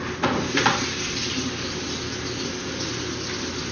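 Kitchen sink tap turned on about half a second in, then water running steadily into the sink to rinse a teaspoon.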